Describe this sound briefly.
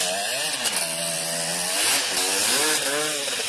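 KTM 250 two-stroke motocross bike's engine revving hard, its pitch rising and falling over and over as the throttle is blipped and held while the bike spins and slides in snow.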